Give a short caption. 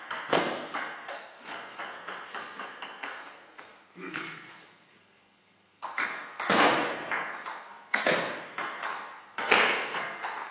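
Table tennis rally.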